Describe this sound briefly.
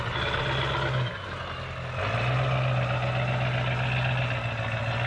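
1996 Ford F-350's 7.3-litre Power Stroke turbo-diesel V8 crawling under load over rocks, its note swelling and easing again and again.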